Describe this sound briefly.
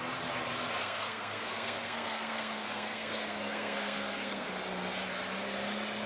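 Turbocharged diesel engine of a Farmall light pro stock pulling tractor running flat out, pulling the sled at a steady high pitch.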